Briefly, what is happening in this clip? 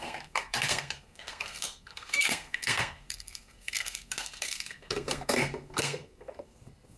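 Mechanical clicks and clunks from a Unitra Kasprzak RM 222 radio-cassette recorder's cassette deck: the cassette door opened, a tape put in, the door snapped shut and the piano-key switches pressed.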